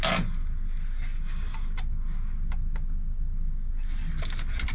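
Metal hand tools clicking and scraping on the bolt and fitting of an air-conditioning line at the compressor as it is tightened by hand: a short scraping rustle just after the start, a few single sharp clicks in the middle, and a quick run of about four clicks near the end, over a faint low hum.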